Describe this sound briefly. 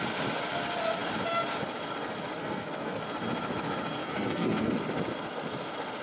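TEM2 shunting diesel locomotive's six-cylinder diesel engine running steadily as the locomotive creeps along the track.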